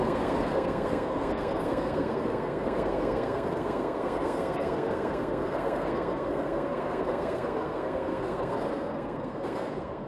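New York City Subway train running through an underground station at speed: a loud, steady rumble and rattle of wheels on rails with a steady tone over it. It fades away over the last two seconds.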